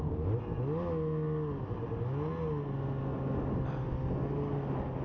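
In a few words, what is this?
snowmobile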